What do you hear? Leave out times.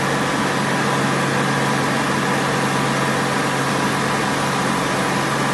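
A motor vehicle's engine running at a steady speed, with a constant low hum.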